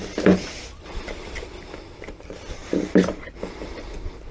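Screwdrivers prying the rubber moulding of an MGB rubber bumper up off its steel frame and rivet shanks: low scraping with a few short knocks of metal on metal near the start, about half a second in and about three seconds in.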